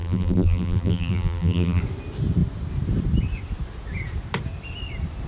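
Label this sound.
wind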